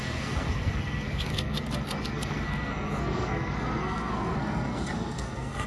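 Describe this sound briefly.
A motor vehicle engine idling steadily with a low, even hum.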